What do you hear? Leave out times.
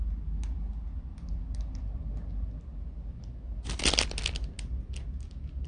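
Clear plastic packaging crinkling as it is handled.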